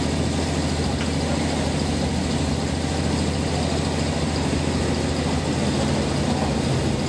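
Diesel railcar's engine running steadily under way, heard inside the passenger cabin as a constant low drone over the running noise of the train.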